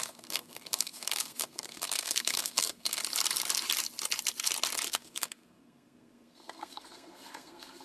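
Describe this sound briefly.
Wooden stick stirring candy powder into liquid in a plastic tray, scraping against the plastic with a dense, scratchy sound, along with crinkling from the foil powder packet.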